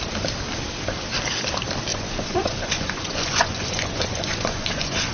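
Mother dog licking her newborn puppies while they nuzzle and suckle: a run of soft, irregular wet licking and smacking clicks, with a brief faint squeak a little before the middle.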